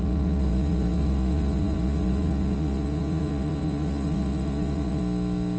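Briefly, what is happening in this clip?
A loud, steady buzzing drone made of several fixed tones, unchanging throughout.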